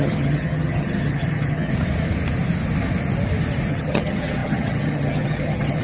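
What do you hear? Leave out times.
Outdoor ambience of an insect, likely a cricket, chirping.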